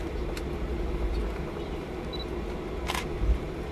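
Cabin noise of a Boeing 737-800 airliner taxiing: a steady low rumble and hum from the engines and rolling gear. A faint click comes about half a second in, and a sharp click about three seconds in.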